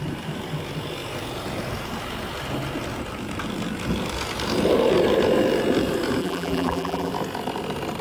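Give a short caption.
Hornby Dublo 00 gauge model train running: the locomotive's electric motor whirring and the wheels rattling along the track.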